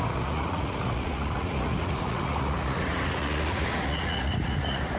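Outdoor road ambience: passing car traffic with steady wind rumble on the phone's microphone. A faint row of four short high chirps sounds about four seconds in.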